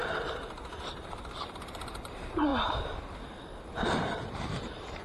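A cyclist breathing hard after a climb: a few heavy exhales and gasps, one about two and a half seconds in carrying a short falling voiced groan.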